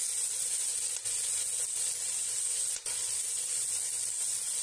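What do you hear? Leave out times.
Onions, tomatoes and garlic sautéing in oil in a nonstick pot, a steady sizzle, while a metal spoon stirs them with repeated scrapes and clicks against the pot.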